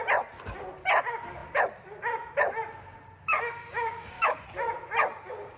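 A hunting dog barking over and over, faint, about once every second or less, in sharp pitched barks.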